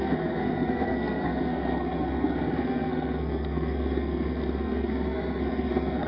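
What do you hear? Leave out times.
Motorcycle engine running steadily at road speed on a wet road in the rain, with wind buffeting the microphone in a low rumble that swells and drops.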